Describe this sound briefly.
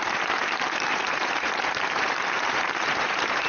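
A very large crowd applauding: dense, steady clapping that holds at an even level.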